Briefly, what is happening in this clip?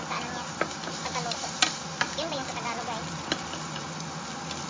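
Shrimp sizzling in hot oil in a nonstick frying pan while a wooden spatula stirs them, knocking sharply against the pan now and then.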